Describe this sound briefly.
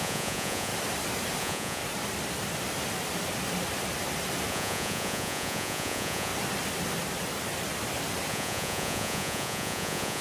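Rocky mountain stream rushing over small rapids.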